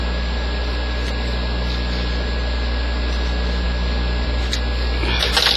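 A steady mechanical hum with an even hiss, like a running fan or other machine. Just before the end come a few sharp crackling clicks from something being handled.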